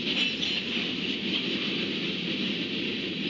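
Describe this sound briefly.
Freight train of covered hopper cars rolling past, a steady noise of wheels on rail.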